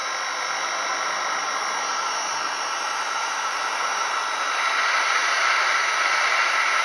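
Hot-air gun blowing a steady hiss of air, growing louder about two-thirds of the way in as the nozzle is brought down over the foil-shielded laptop motherboard to heat it.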